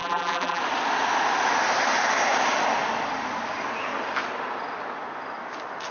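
A road vehicle passes by; its noise swells to a peak about one and a half to two and a half seconds in, then fades away.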